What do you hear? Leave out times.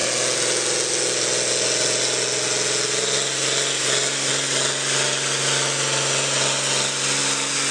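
Farm tractor engine running hard under load while pulling a sled down a tractor-pull track, holding a steady note.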